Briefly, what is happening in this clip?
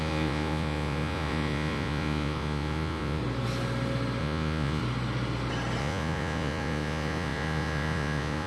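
Heavy diesel machinery.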